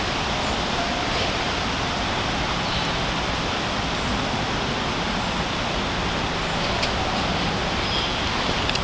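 Steady rushing outdoor background noise with no clear pitch, with a few faint short ticks and small chirps scattered through it.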